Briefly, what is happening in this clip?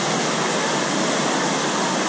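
Shallow river water rushing and rippling steadily over rocks.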